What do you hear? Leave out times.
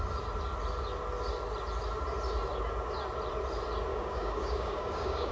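A train dying away after passing, heard as a steady low rumble with a faint held whine, while small birds chirp over it.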